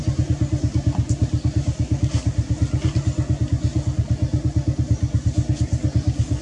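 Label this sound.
engine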